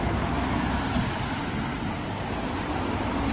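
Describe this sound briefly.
A heavy lorry passes on a wet road.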